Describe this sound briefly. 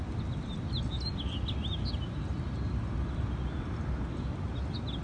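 Outdoor ambience: a steady low rumble.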